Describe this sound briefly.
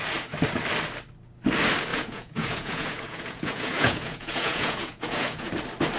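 Packaging being handled.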